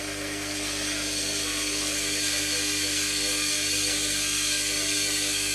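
Bush WMDF612W washing machine mid-wash, a motor inside it kicking in at the start and then running with a steady hum and a higher whine.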